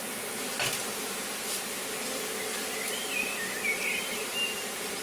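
Honeybees of an open hive colony buzzing in a steady hum, with a single short knock about half a second in.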